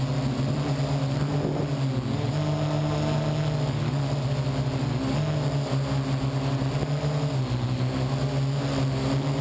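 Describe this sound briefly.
Parrot AR.Drone quadcopter's electric motors and propellers running, heard up close from the camera mounted on the drone: a steady buzz whose pitch wavers up and down as the motors change speed.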